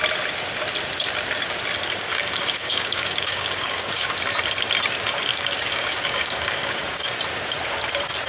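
Freshly brewed coffee trickling in a thin stream from a paper-filtered funnel into an enamel mug, with scattered small drips and ticks.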